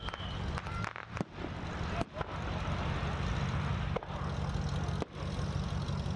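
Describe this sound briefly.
A vehicle engine idling steadily, a low even rumble, with a few faint sharp pops from aerial fireworks; the sound drops out briefly several times.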